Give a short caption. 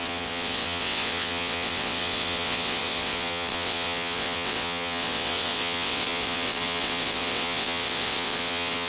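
A steady mechanical hum with a low held tone.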